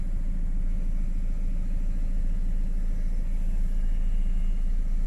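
A van's engine running steadily, heard from inside the cab as a low hum that grows slightly louder.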